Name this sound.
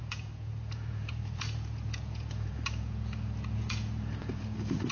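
strap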